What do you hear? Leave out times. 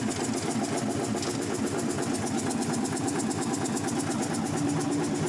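Hino EM100 inline-six diesel engine running at idle, newly revived after four years standing unused, its speed shifting slightly now and then.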